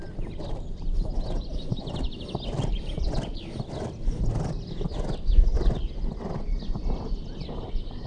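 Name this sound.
horse hooves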